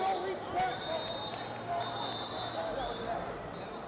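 Overlapping voices of spectators and coaches calling out in a large, echoing hall, with a few sharp knocks among them.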